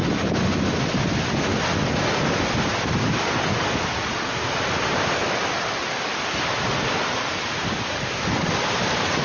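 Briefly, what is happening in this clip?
Wind buffeting the microphone over a steady wash of sea surf.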